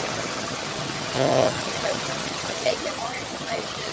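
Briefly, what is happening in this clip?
Steady wash of surf breaking on the shore, mixed with wind, under faint distant voices.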